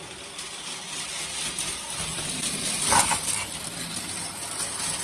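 Prewar Lionel O gauge toy train running on three-rail tinplate track. Its motor and wheels grow louder as it approaches, with a sharp clack about two and a half seconds in.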